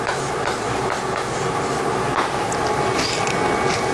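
Chalk tapping and scratching on a chalkboard as Korean letters are written: about five quick, sharp taps in the first second and a half, then one more a little later.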